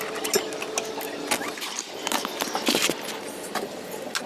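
Irregular clicks and knocks of tools and hands moving about under a car, with a cluster of the loudest knocks a little past the middle.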